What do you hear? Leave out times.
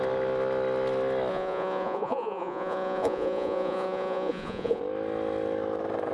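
A small motorcycle engine running at steady revs.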